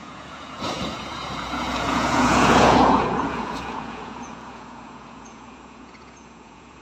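A road vehicle driving past: a rush of noise that swells from about half a second in, peaks about two and a half seconds in, and fades away over the next few seconds.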